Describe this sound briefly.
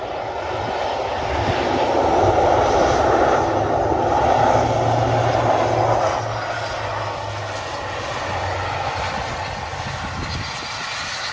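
ATR 42 twin-turboprop airliner's engines and propellers running as it rolls out on the runway after landing.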